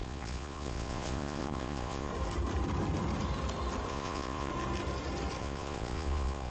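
A small garden-scale model train, a locomotive with an open wagon, running along its track with a low rumble.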